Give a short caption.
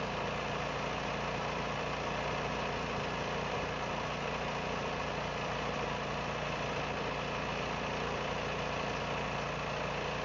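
Eagle gas-powered air compressor running: its Honda 5.5 hp single-cylinder engine runs steadily, driving the twin-cylinder pump.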